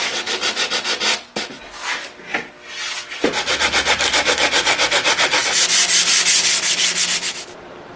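Coarse 60-grit sandpaper on a hand sanding block scraping across teak in fast back-and-forth strokes, about five a second, roughing in the shape of a glued-in teak repair. The strokes pause about a second in, with a few knocks, then resume and stop about seven seconds in.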